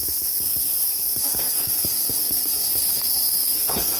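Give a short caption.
Noto Railway NT200 diesel railcar approaching and pulling in.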